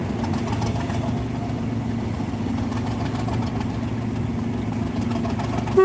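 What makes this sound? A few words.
diesel locomotive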